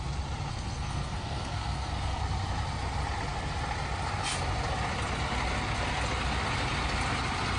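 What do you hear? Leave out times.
Diesel semi-truck engine running steadily, slowly growing louder.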